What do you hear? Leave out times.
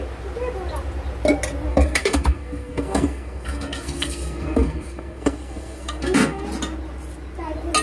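Metal kitchenware being handled at a gas stove: irregular clinks and knocks of pots and utensils scattered through, over a low steady rumble.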